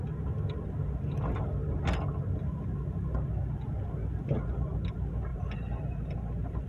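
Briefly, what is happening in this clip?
Car driving slowly over a rough dirt road, heard inside the cabin: a steady low engine and road rumble with frequent small clicks and rattles.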